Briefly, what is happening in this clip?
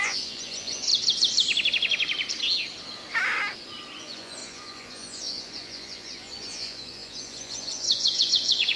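Songbirds singing in woodland.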